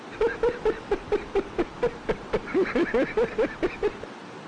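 A man laughing loudly in a long run of quick "ha-ha" bursts, about five a second, which stops suddenly a little after four seconds in.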